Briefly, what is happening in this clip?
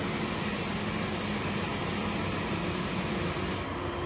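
Heavy engine-driven machinery running with a steady drone.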